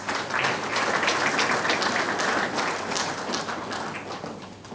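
Audience applauding, a dense patter of many hands clapping that starts suddenly and dies away near the end.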